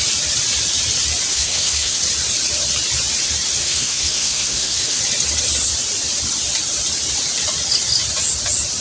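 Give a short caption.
Steady high-pitched hiss of outdoor ambience in a bamboo grove.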